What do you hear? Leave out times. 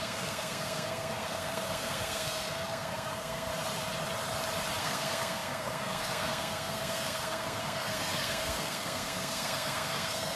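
Pond paddlewheel aerator running steadily: a constant motor hum with one unchanging whine, over the wash of its paddles churning the water.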